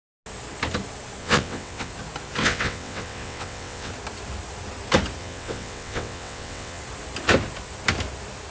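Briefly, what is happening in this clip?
Plastic dashboard trim plate being pressed into the instrument panel pad, giving a dozen or so sharp, irregularly spaced clicks and knocks as its retainers snap into place, over a steady hiss.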